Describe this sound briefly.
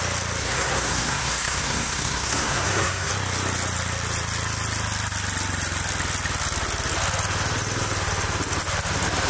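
City street traffic at road level: motor scooters and cars running and passing close by over a steady engine hum.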